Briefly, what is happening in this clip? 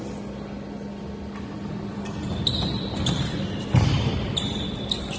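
Badminton rally on an indoor court.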